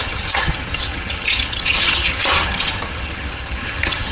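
Parcel packaging being torn and crinkled open by hand: scattered rustles and crackles, with sharper snaps about half a second and about two and a half seconds in.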